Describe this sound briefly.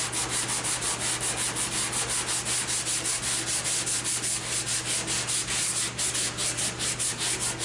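Hand sanding: a folded sheet of sandpaper held flat under the palm, rubbed quickly back and forth over body filler on an MGB's dog-leg panel.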